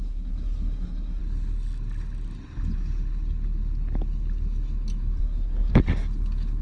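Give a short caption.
Steady low rumble of a fishing boat's engine and hull under way.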